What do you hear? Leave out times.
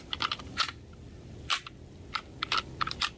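Deer rattling.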